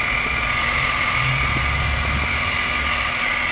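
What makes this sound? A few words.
hot air gun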